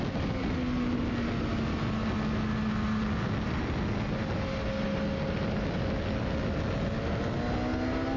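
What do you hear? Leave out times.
BMW S 1000 RR inline-four at track speed, heard from on board over heavy wind rush.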